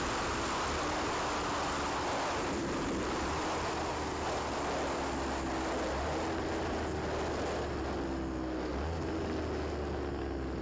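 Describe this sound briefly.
Sport motorcycle ridden at road speed: loud wind rush over the rider-mounted microphone.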